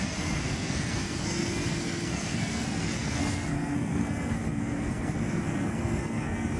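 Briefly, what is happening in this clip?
Steady loud roar of a rushing muddy flash-flood torrent.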